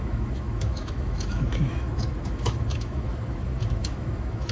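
Scattered light clicks and ticks of small metal and plastic parts being handled as a cassette deck's tape transport is taken apart, over a steady low hum.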